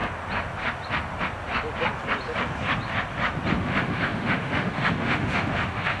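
Steam locomotive chuffing evenly at about four exhaust beats a second.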